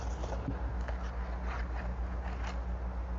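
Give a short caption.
Tarot cards being handled: a few faint clicks, taps and rustles as cards are picked up and laid down.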